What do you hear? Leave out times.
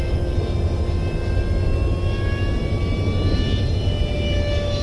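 Whine of a radio-controlled 64mm electric ducted-fan MiG-15 jet in flight, its pitch slowly rising and falling, over a steady low rumble.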